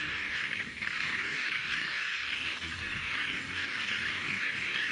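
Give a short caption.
Riding noise from a moving motorcycle, recorded by an action camera mounted on the bike: a steady rush of wind and road noise with the engine running underneath.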